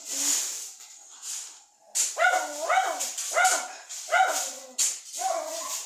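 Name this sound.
dog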